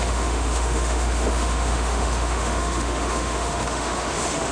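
Chicken adobo's soy-and-vinegar broth simmering steadily in a wok over lowered heat, a constant bubbling hiss with a low steady hum beneath.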